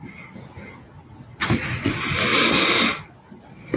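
A sudden rush of hissing noise over a video-call microphone, starting about one and a half seconds in, swelling once more, and stopping after about a second and a half.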